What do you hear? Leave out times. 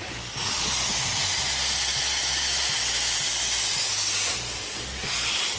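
Grand-scale live steam locomotive hissing loudly with open steam valves.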